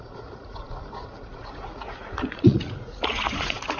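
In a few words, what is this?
fish splash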